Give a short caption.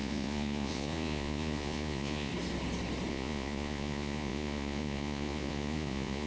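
Scania K230UB city bus heard from inside the cabin while under way: its Scania DC9 diesel engine and ZF automatic gearbox run with a steady drone.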